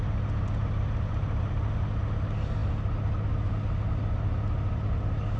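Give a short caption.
Semi truck's diesel engine idling steadily, a continuous low hum. A few faint short ticks and crackles come through it as decal transfer tape is peeled and smoothed by hand.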